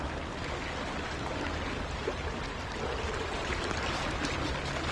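Steady rush of flowing creek water.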